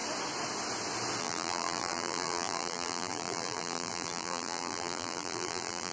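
Heavy rain pouring steadily onto wet paving, an unbroken dense hiss.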